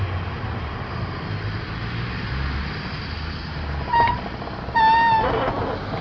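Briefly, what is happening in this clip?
Riding a bicycle on a paved cycle path: steady wind and tyre rumble with a faint steady whine.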